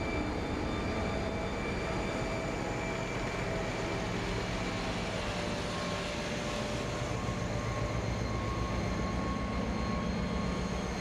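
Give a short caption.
Two Pacific National 81 class diesel-electric locomotives, each with an EMD two-stroke V16 diesel, running slowly past with a heavy rumble and steady whining tones.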